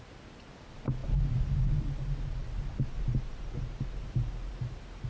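Low, irregular thuds and knocks through a plastic kayak hull as the standing angler shifts his weight on it, starting with a sharp click about half a second in.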